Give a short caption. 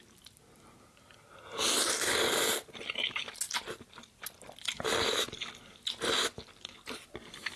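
Close-miked eating of instant ramen noodles in broth: wet chewing and mouth clicks broken by several long slurps.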